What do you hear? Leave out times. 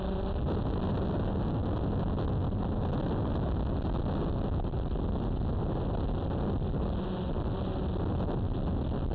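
Blade 350QX2 quadcopter's electric motors and propellers running in hover, a loud steady hum with a few held tones that drift slightly in pitch over a rushing noise, heard through the drone's own onboard camera.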